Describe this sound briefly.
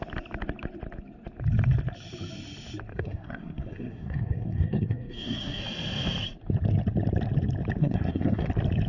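A scuba diver breathing through a regulator underwater.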